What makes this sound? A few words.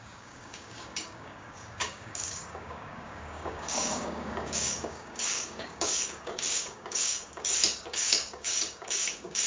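ratchet wrench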